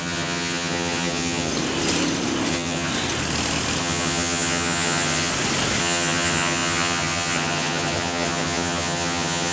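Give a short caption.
Busy city street traffic: old cars and a motorbike running past, with car horns tooting.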